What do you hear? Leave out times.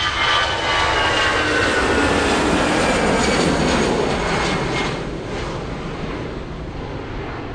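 Jet airliner taking off at full thrust and climbing away past the runway side.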